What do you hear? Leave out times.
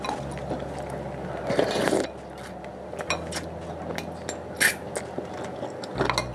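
Eating noodle soup: a metal spoon clinking against a ceramic bowl many times, with slurps of broth and noodles and chewing.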